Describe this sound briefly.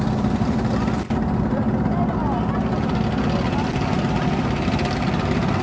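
A cargo trawler's inboard engine running steadily under way, a low, even drone with a rushing splash of water from the bow wave.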